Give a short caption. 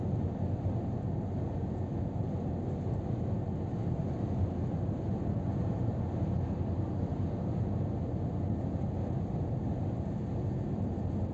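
Cab interior of a Scania R500 truck cruising at motorway speed: a steady low rumble of engine, tyres and wind, unchanging throughout.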